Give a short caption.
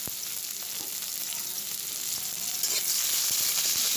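Sliced onions sizzling in hot oil with panch phoron in a metal pan, stirred with a spatula.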